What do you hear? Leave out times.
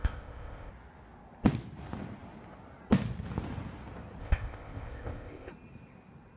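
Aerial fireworks shells bursting overhead.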